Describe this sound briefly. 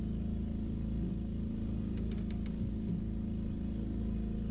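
Boat's outboard motor running steadily at trolling speed, a constant droning hum with wind and water noise.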